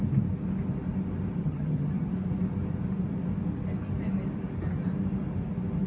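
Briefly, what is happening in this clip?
A steady low rumble with a constant hum running through it.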